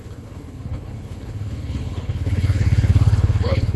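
A motorcycle engine running, getting louder to a peak about three seconds in and then easing off, as if passing close by. Brief voices come in near the end.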